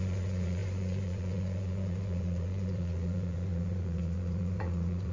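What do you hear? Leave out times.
Chopped onions sizzling in a pot as hot fish-frying oil is poured over them.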